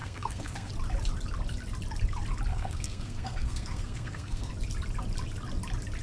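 Small water sounds at close range: lapping and dripping, made of many quick little plinks over a steady low rumble.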